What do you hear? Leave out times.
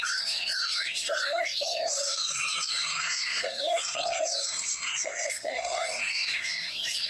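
Dense chorus of songbirds chirping and whistling, with a dove cooing over and over in low paired notes underneath.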